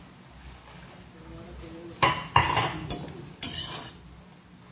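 A utensil stirring vegetables in a metal pan, scraping and clanking against it in four quick strokes about two seconds in.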